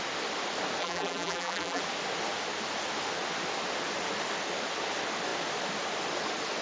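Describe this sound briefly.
Water rushing over the overflow of a concrete spring-water intake and spilling into a stone channel.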